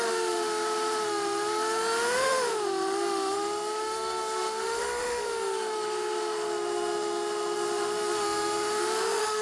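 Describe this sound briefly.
Racing quadcopter's brushless motors and propellers whining steadily.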